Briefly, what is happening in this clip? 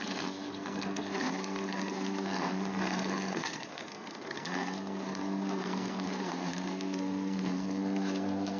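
Corded electric rotary lawn mower running with a steady hum while cutting through long grass.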